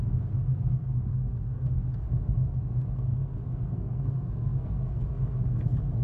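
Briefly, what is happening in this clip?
Car driving at steady speed, heard from inside the cabin: a continuous low rumble of engine and tyre noise.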